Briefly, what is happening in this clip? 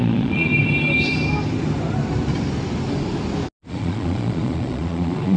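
City street traffic at night: vehicle engines running as a steady hum under a hiss of traffic.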